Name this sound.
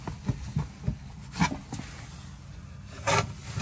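fridge door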